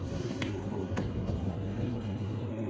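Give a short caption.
A metal spoon clinks sharply against a pan several times while stirring, over a steady low rumble.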